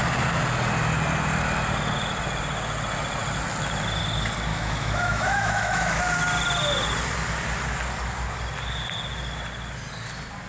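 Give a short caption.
Motorbikes and other road traffic passing close by.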